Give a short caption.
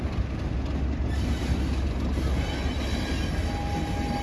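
Diesel-hauled train running along the track with a steady low rumble, rail noise and on-and-off high-pitched wheel squeal.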